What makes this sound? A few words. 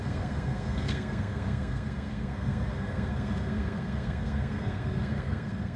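background rumble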